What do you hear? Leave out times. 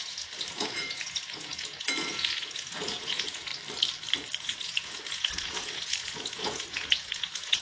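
Battered green chilli pakoras sizzling and crackling in hot oil in a steel kadhai, with a wire skimmer clinking against the pan as they are stirred and scooped out.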